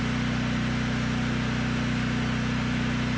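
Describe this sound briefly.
Briggs & Stratton Elite 8000 portable generator engine running steadily with no load at its normal governed speed; the output is back to about 61 Hz and 120 V with a new AVR fitted.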